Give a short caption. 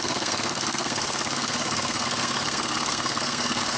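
1929 Meccano toy steam engine running steadily under steam on its first steaming after restoration: a fast, even mechanical clatter over a steady hiss.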